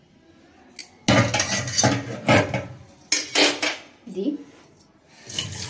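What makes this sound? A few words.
dishes and tap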